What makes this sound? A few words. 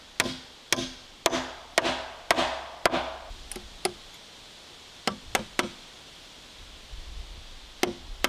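hammer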